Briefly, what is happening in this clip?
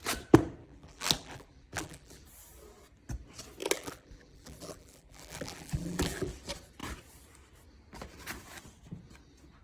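A cardboard box being opened and unpacked by hand: irregular knocks and rustles of cardboard flaps, inserts, foam sheet and paper.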